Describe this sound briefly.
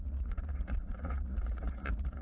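Trek Remedy 9 full-suspension mountain bike descending a dirt singletrack at speed, heard from a camera on the bike: a continuous low rumble from the tyres and wind on the microphone, with constant irregular rattling and knocks as the bike runs over roots and stones.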